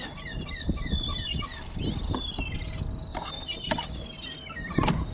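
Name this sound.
birds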